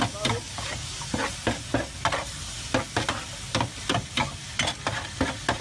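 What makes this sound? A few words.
spatula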